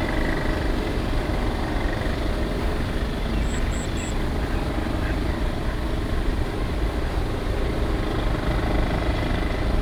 水圳森林公園, Zhubei City - construction sound
construction sound, Next to the pool, The voice of the ducks, sound of the birds
Hsinchu County, Taiwan, May 2017